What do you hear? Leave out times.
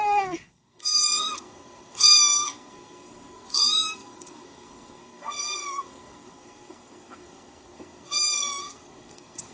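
Domestic cats meowing in three runs: several ginger kittens mewing fast and over one another.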